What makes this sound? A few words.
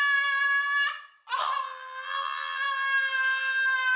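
dog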